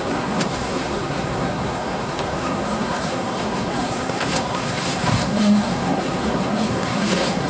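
2007 Subaru Forester's flat-four engine running steadily at low speed, heard from inside the cabin with a low hum and road noise, as it crawls over a snowy forest track. A few knocks from the car bouncing over the rough ground, the sharpest about seven and a half seconds in.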